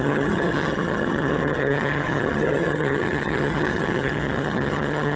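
Fishing kayak under way on a small motor, a steady hum with water and wind noise beneath it.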